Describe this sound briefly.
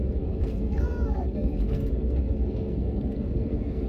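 Airbus A321neo cabin noise while taxiing onto the runway: a steady low rumble from the engines and the rolling aircraft, with a faint steady hum.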